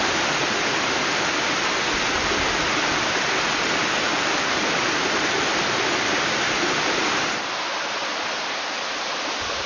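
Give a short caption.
Steady rushing of water falling from a small waterfall.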